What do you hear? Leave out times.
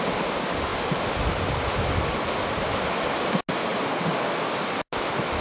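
Steady rushing noise of surf and wind, with low buffeting from wind on the microphone.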